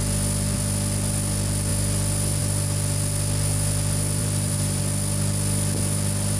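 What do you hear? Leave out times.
Steady electrical hum and hiss from an old film soundtrack with nothing else playing, broken by a few faint clicks.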